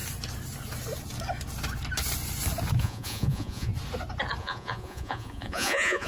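Handling noise of a phone held low over carpet, with a couple of soft thumps about two and a half seconds in, then stifled giggling near the end.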